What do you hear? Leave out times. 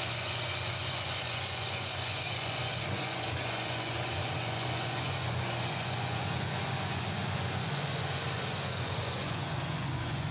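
Two tractor diesel engines, a Fiat 640 and a Belarus, running hard under load as they pull a heavily loaded trolley stuck in soft ground.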